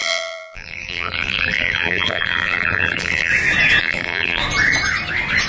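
A short ringing chime that dies away, then many caged white-rumped shamas (murai batu) singing at once from about half a second in: a dense, overlapping chorus of whistles, chirps and chatter.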